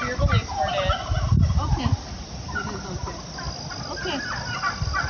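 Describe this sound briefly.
A flock of farm birds calling over and over in short, overlapping calls, likely the stock for the herding lesson.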